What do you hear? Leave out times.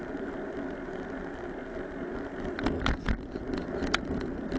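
Bicycle rolling along a paved path, a steady noise from the tyres and the moving bike. Occasional sharp knocks and rattles come in from bumps.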